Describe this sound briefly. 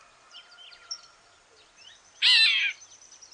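Golden-winged cacique (tecelão) singing.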